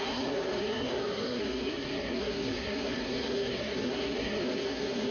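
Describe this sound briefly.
LDPE film recycling line machinery running steadily: the extruder and strand pelletizer give a loud, unbroken hum with one strong constant tone.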